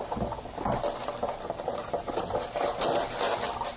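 Clear plastic wrap around an RC buggy's body shell crinkling and rustling irregularly as it is handled.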